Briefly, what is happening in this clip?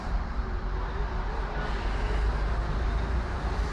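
Steady low rumble of a car's engine and tyres heard from inside the cabin while driving, with the noise of the surrounding traffic around it.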